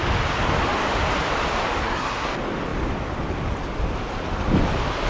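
Ocean surf washing and churning over a lava-rock reef, a steady rush of water, with wind buffeting the microphone.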